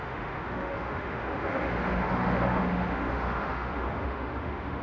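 Street traffic ambience, with a vehicle passing that swells to its loudest between about one and a half and three seconds in, then fades.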